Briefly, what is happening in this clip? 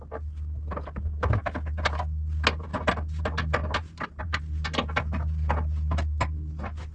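Socket wrench on a long extension ratcheting and clinking against metal while winch mounting bolts are tightened: irregular sharp clicks and clinks throughout.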